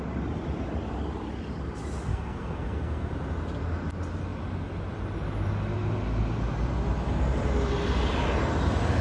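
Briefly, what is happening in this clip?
Street traffic.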